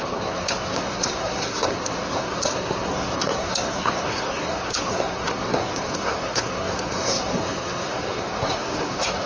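Close-up eating of panta bhat (rice soaked in water) by hand: irregular wet clicks and smacks of chewing and of fingers in the soggy rice, over a steady background hiss.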